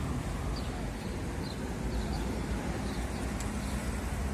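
Steady rumble of road traffic with a faint engine hum, and a few faint short chirps.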